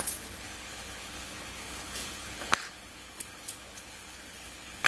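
Sharp clicks and taps of small brass clockwork parts and metal tools being handled and set down on the work surface, a handful of separate clicks over a steady background hiss.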